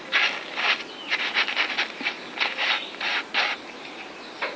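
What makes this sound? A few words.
scraping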